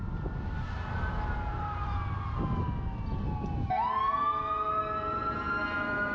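Emergency vehicle siren wailing over a low rumble: its tone slowly falls, then about three and a half seconds in sweeps back up and climbs slowly.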